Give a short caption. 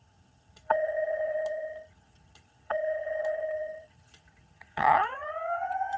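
Simplex 4903-9167 fire-alarm speaker strobe sounding the alert tone of the default Simplex voice-evacuation message.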